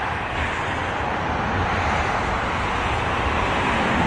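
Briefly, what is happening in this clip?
Airbus A380's four jet engines running steadily on final approach.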